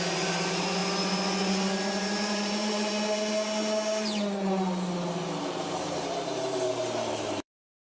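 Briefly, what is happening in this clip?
Arrma Limitless RC car's Castle 2028 800kV brushless motor and drivetrain spinning the wheels on a roller dyno under full-throttle test.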